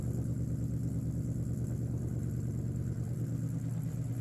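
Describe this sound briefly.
Ford Mustang's dual exhaust idling steadily with a low-pitched, even note, heard close behind the tailpipes.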